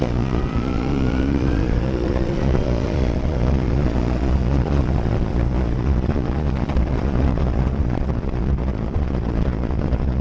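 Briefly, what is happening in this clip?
Gentry Cobra race car's engine at full throttle, heard from inside the open cockpit with heavy wind rush.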